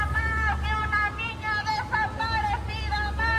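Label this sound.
protest chant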